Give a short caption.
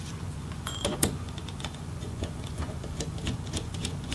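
Scattered light clicks and taps of a small Phillips screwdriver and tiny screws on a laptop display assembly's plastic bezel, as the bezel screws are taken out, over a low steady hum.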